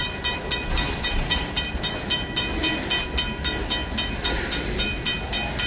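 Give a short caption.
Freight cars rolling past a grade crossing: a steady rumble and clatter of wheels on rail, under the rapid, even ringing of a RACO mechanical crossing bell.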